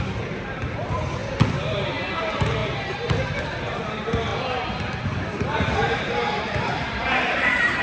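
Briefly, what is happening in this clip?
Basketball game in a large gym: the ball bouncing on the court, with players and spectators calling out throughout.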